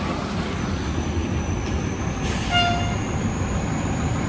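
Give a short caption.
Fire engine's diesel engine running and building up, growing steadily louder.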